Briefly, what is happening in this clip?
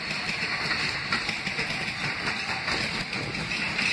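New York City subway train of R160 cars running along the platform.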